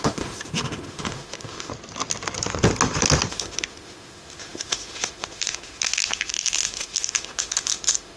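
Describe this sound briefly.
Cardboard advent-calendar packaging and a sweet's foil wrapper being handled and opened: crinkling and tearing in several bursts.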